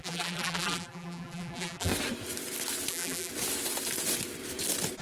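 Plastic packaging crinkling and tearing as a package is unwrapped, in irregular crackles with a louder burst about two seconds in.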